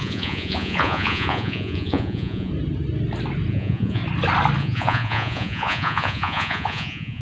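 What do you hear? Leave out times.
Shallow pond water splashing and dripping as a plastic basket scoops azolla off the surface and bare feet wade through it, with many small splashes and drips.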